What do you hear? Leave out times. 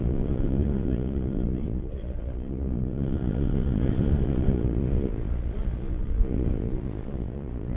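Wind rushing over the camera microphone of a tandem paraglider in flight.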